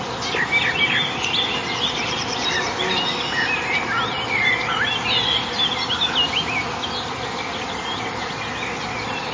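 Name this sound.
birds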